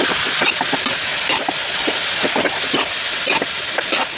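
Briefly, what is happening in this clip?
Slotted spatula stirring and tossing grated carrots in a non-stick kadai.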